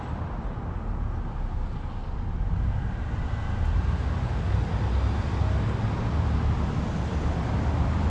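Street traffic: vehicles driving past with a low rumble of engines and tyres that grows louder about four seconds in.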